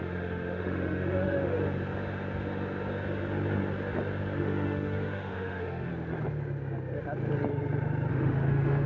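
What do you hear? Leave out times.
Old Yamaha Vega four-stroke single-cylinder underbone motorcycle running along at steady cruising speed, heard from the rider's seat.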